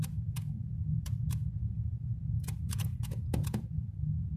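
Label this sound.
handling noise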